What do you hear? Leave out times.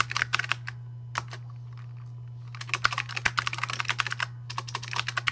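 Typing on a computer keyboard.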